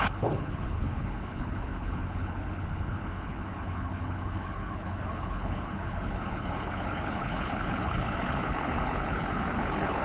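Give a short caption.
Ford F-450's 6.0-litre Power Stroke V8 diesel idling steadily.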